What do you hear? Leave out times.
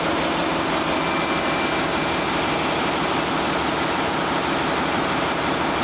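Steady, loud machinery din of a ship's engine room: running engines or generators with a constant low hum and mechanical noise.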